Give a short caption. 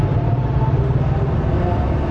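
Road traffic passing close by at a level crossing: motorcycle engines and light trucks' diesel engines running as they cross the tracks, a steady low engine rumble with pitch rising and falling as vehicles go by.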